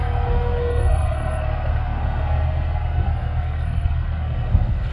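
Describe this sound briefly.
John Deere 5820 tractor's diesel engine running steadily with a Strautmann manure spreader in tow.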